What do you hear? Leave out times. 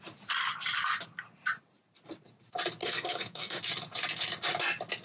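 Gloved hands scraping, rubbing and tapping on an engine's sump and flange during fitting.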